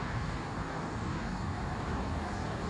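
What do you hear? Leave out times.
Steady road traffic noise with a low rumble.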